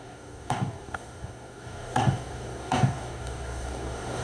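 Four short, sharp computer mouse clicks, unevenly spaced, placing the start and end points of lines being drawn. A faint steady low hum runs underneath.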